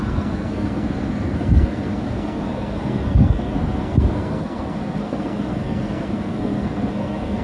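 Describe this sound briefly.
Steady low rumble close to the microphone, with three soft thumps.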